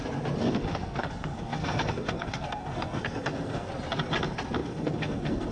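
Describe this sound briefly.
Small 0-4-2T steam tank engine running along the track, heard close up from on board: a steady rumble of wheels on rail with frequent clicks and clatter.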